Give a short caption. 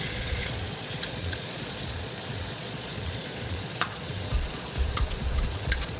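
Chicken livers sizzling steadily in a hot frying pan as caramelized onions are added.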